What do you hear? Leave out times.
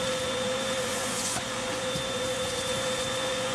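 Vacuum cleaner running with a steady whine, its crevice tool sucking grit and debris off a wooden floor.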